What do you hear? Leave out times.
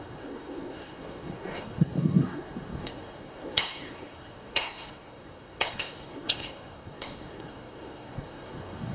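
Sword blades clashing during broadsword sparring: about ten sharp, ringing strikes at irregular intervals, some in quick pairs.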